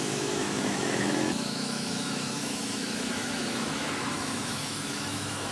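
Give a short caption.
Truck-mounted mosquito fogging machine running steadily, spraying insecticide fog along the street.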